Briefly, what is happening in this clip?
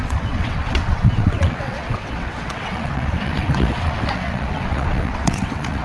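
Low, fluttering rumble with faint distant voices, broken by scattered sharp clicks or knocks.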